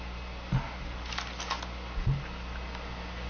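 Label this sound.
keyboard handling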